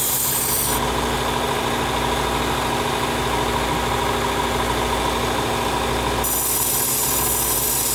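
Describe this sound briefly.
Work Sharp Ken Onion Elite belt knife sharpener running at low speed while a chef's knife is reprofiled on its abrasive belt.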